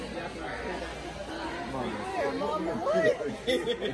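Only speech: people talking across a table, with background chatter.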